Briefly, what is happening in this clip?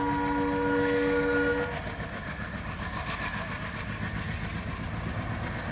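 ALCo WDG-3A diesel locomotive approaching under power, its engine chugging with a deep beat that grows louder as it nears.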